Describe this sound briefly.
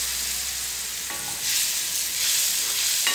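Pabda fish sizzling steadily in hot oil and spicy masala in a pan, with a faint low hum underneath.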